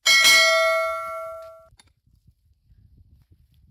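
A metal digging tool strikes stony ground: a short knock, then a loud hit whose metal rings out with several clear tones, fading over about a second and a half. Faint scraping follows.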